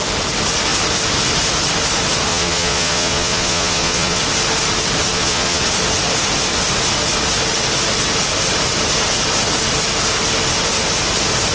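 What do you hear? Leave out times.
Steady, high-pitched hiss of running steam machinery, with a fast even pulse and a faint steady hum underneath, in the boiler room of the 1955 reciprocating steamship Shieldhall.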